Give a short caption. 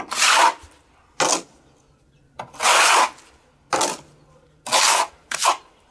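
Steel plastering trowel spreading a stucco top coat across a wall: about a dozen short, rough scraping strokes, irregularly spaced.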